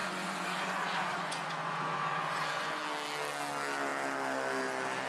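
Thunderstock stock-car engines running around the oval, a steady mix of engine tones shifting in pitch. One car passes close by near the end.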